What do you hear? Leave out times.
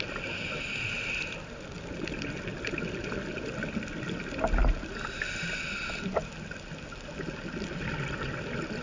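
Underwater ambience of a scuba dive.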